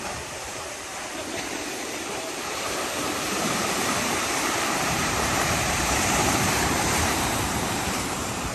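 Sea surf washing onto the beach, with wind on the microphone, swelling louder about halfway through.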